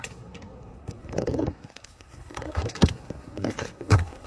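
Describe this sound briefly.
A run of knocks and scrapes as bricks and a concrete block are set down on a wooden beehive lid.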